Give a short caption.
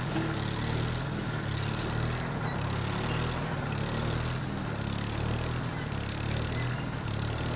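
Steady engine drone of heavy machinery running.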